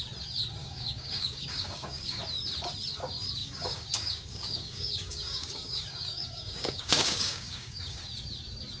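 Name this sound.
ambience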